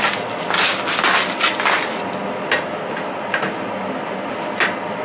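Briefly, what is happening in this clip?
Irregular clicks, taps and knocks of kitchen food preparation: trays, garlic cloves and a knife handled on a wooden cutting board.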